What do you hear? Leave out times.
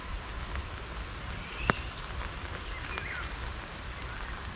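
Steady patter of spring rain falling on the leaves and blossoms of flowering shrubs.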